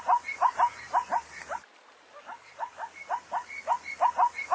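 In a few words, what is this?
zebra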